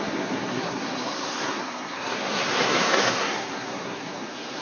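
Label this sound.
ocean waves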